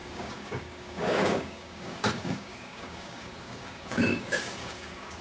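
A few separate knocks and clatters, the loudest a little after four seconds in, with a short rushing noise about a second in, the kind of sound a cupboard, drawer or door makes when shut.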